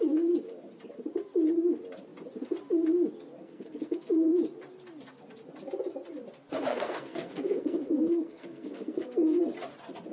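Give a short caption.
Domestic pigeons cooing over and over, several birds overlapping.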